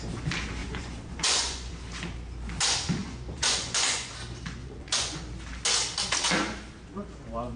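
LED lightsaber blades swinging and striking in a fencing bout: a quick, irregular series of sharp swishes and clacks, about ten in all and echoing in a large hall, thinning out near the end.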